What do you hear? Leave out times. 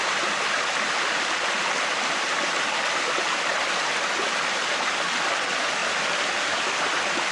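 Shallow, clear upstream river rushing and splashing over boulders in a small cascade into a pool: a steady babble of running water.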